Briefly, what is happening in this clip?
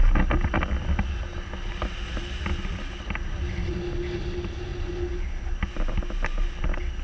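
Wind buffeting the microphone of a camera on a selfie stick in a paraglider's airflow.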